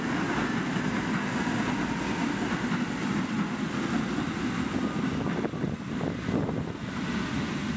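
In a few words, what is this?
subway train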